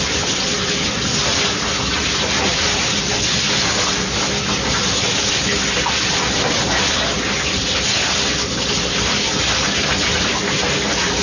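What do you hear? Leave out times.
Tap water running steadily into a tub.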